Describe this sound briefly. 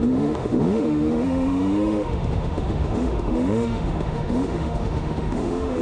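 Two-stroke KTM dirt bike engines revving up and down on a desert trail ride.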